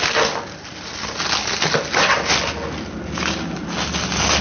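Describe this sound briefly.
A clear plastic bag crinkling and rustling in uneven bursts as it is pulled off a rowing machine's handle.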